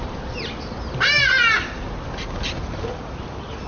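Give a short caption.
Garden birds chirping and calling.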